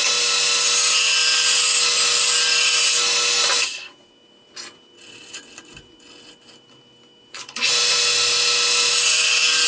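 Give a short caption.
A turning gouge cutting into a wood blank spinning on a Central Machinery mini lathe, with a loud steady hiss of shaving over the hum of the machine, as the square blank is roughed down to a cylinder.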